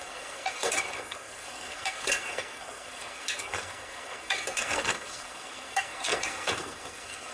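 Metal spoon stirring potatoes and cauliflower in a metal pot, with irregular clinks and scrapes against the pot over a faint steady sizzle of the vegetables frying.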